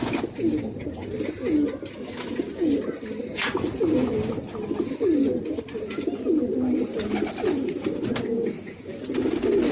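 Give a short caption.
A flock of domestic pigeons cooing continuously, many birds overlapping in a low, wavering chorus. Occasional sharp clicks and taps come through it.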